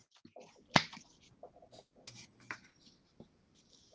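Light handling noises on a craft table: scattered small taps and rustles as supplies are moved and a squeeze bottle of white glue is picked up and used, with one sharp click about a second in that is the loudest sound.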